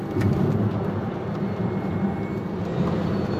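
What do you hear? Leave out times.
Porsche 918 Spyder's 4.6-litre V8 running under load, heard from inside the cabin with road and wind noise.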